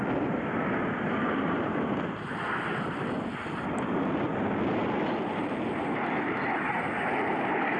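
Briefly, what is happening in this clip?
Single-engine KAI T-50B jets, each with a turbofan, flying past in formation.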